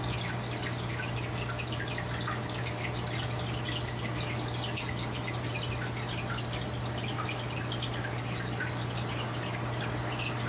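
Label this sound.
aquarium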